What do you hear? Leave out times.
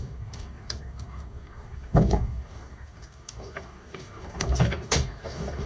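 Small clicks and taps of hands handling a cordless circular saw's plastic trigger switch and its bypass wire with ring terminals.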